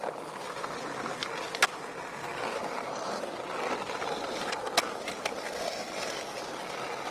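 Skateboard wheels rolling steadily over smooth plaza paving, with two sharp clacks of the board, one about two seconds in and one about five seconds in.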